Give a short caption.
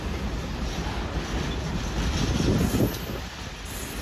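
Freight train passing close by, its wagons rumbling along the track steadily.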